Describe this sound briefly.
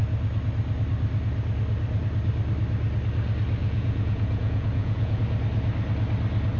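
Diesel locomotive engine running with a steady low throb, growing gradually louder as the train approaches.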